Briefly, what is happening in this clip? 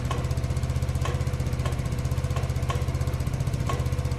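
Engine of an old Soviet police motorcycle idling steadily, with a few faint clicks over the top.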